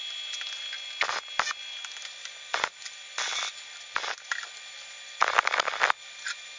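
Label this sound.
welder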